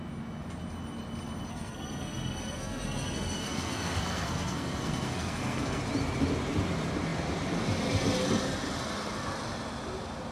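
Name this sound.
tram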